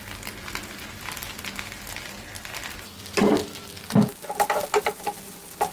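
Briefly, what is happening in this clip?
Fried rice sizzling in a non-stick frying pan as it is stirred and turned with a wooden spatula.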